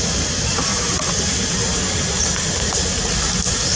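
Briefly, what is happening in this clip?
Steady outdoor hiss with a few short, sharp crackles of dry leaves as a macaque mother and her newborn shift on the leaf litter.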